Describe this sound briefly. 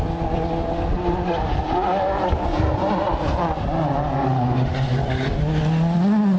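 A rally car passing at speed on a wet stage, its engine revving hard, the pitch dropping and climbing again with gear changes.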